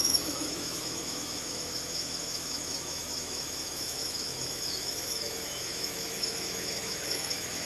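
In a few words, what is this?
cricket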